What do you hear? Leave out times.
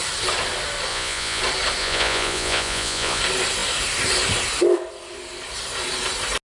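Steam locomotive venting steam: a steady, loud hiss that changes abruptly at several cuts.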